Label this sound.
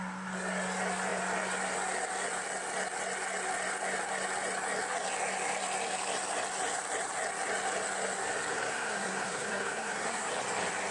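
blender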